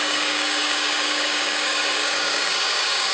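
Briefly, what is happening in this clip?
A multi-spindle CNC wood router running, its spindle bit cutting and drilling into a wood panel.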